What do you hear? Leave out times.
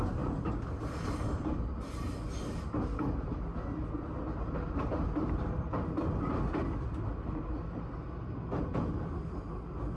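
Electric train running, heard from inside the front car: steady rumble with wheels knocking over rail joints and points at uneven intervals, and the traction motors' whine gliding up and down.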